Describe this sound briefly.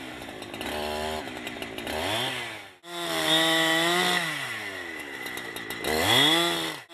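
Gas chainsaw revving up and dropping back toward idle again and again, with stretches held at high, steady revs while it cuts through a log. The sound breaks off abruptly a few times.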